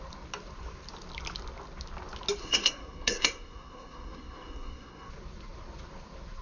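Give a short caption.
Wire whisk scraping and clinking against a stainless steel mixing bowl while egg batter is poured into an aluminium foil baking pan.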